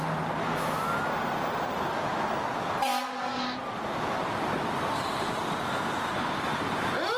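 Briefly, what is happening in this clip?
Pierce fire engine siren wailing, its pitch rising and falling slowly over and over and growing louder as the engine pulls out.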